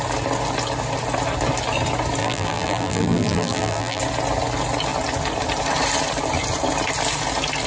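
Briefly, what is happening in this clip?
Egg-battered tortilla halves frying in hot oil in a pan, a steady sizzle, with occasional light clicks of a metal spoon and fork against the pan as oil is ladled over them and they are turned.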